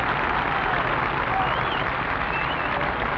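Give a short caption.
A large golf gallery erupts in a sudden roar of cheering and applause as a birdie putt drops on the final green.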